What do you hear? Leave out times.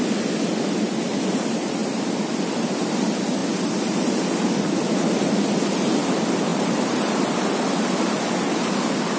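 Ocean surf breaking on a sandy beach.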